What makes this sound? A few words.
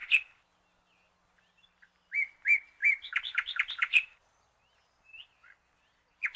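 bird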